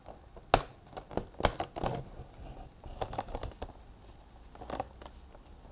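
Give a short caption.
Cardboard-and-plastic toy box being handled while the sellotape sealing it is picked and peeled: crinkling, scratching and sharp little clicks.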